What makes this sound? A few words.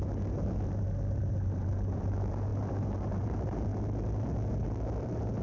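vehicle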